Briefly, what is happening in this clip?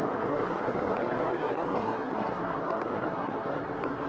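Busy street traffic: a steady wash of passing vehicle engines and tyre noise.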